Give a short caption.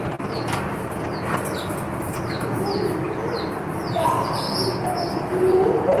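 Birds chirping over and over in short, high, falling chirps.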